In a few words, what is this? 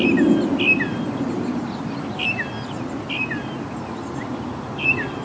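bird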